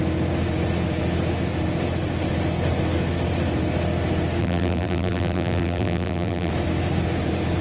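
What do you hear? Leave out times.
Mercedes-Benz O345 Türk city bus running, its diesel engine humming steadily under a rumble of running noise.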